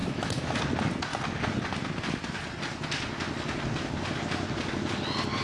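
Motorcycle engine running at low speed with a rapid, rough beat as the bike rides up and pulls to a stop. A steady high-pitched squeal starts near the end.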